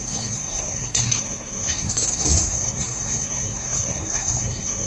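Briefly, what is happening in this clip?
Steady high-pitched insect drone from the forest.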